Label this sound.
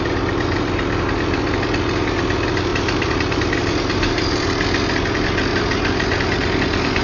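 engine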